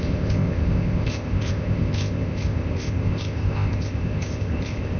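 Long kitchen knife sawing along the skin of a raw salmon fillet as it is skinned, in short scraping strokes about two a second, over a steady low hum.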